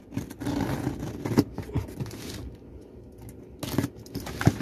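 Packing tape on a cardboard box being slit and torn open: scratchy, rasping strokes in two spells with a few sharp ticks, and a pause of about a second between them.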